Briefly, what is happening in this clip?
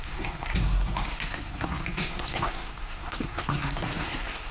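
Hands squishing, kneading and stretching fluffy slime mixed with small foam beads: a continuous irregular sticky crackling and popping, with a couple of soft thuds as the hands push into the mass.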